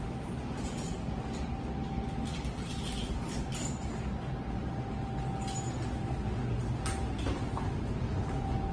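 Indoor room tone: a steady low hum with a faint, thin steady tone above it, broken by a scattering of light clicks and taps.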